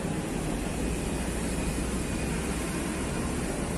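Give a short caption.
Steady hum of city road traffic, an even rumble with no distinct events.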